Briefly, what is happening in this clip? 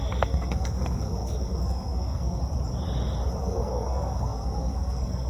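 Steady high drone of crickets over a low rumble.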